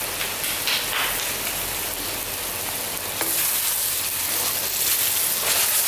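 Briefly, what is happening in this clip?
Tomatoes and onions sizzling in oil in a metal kadai while a spatula stirs them, its strokes scraping and tapping against the pan.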